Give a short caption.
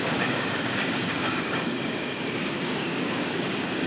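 Florida East Coast Railway intermodal freight train's container and trailer cars rolling past close by: a loud, steady rumble and clatter of wheels on rail, with a high wheel squeal now and then.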